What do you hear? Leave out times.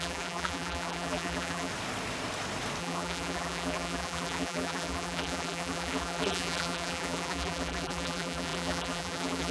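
Minced pork and eggplant sizzling steadily in a frying pan as they are stir-fried, with a few sharp knocks of the spatula against the pan.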